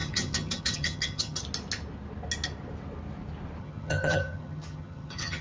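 Fork beating an egg in a small glass bowl, clicking against the glass about five times a second, stopping a little over one and a half seconds in. A single ringing glass clink follows about four seconds in, with a few lighter knocks.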